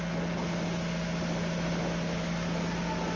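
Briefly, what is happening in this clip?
Motorboat engine running with a steady, unchanging drone.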